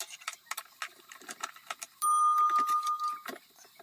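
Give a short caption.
Light metal clicks, taps and clinks of a screwdriver and hands working the brass movement of a Seth Thomas Sonora mantel clock loose from its case.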